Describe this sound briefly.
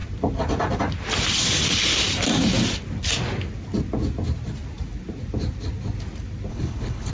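Pencil scratching lines on brown drafting paper along a ruler, in short strokes.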